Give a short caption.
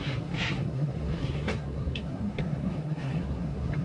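Plastic bassinet frame parts being handled and fitted together: a few light, sharp clicks and some soft rustling over a steady low background hum.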